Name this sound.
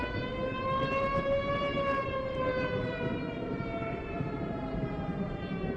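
siren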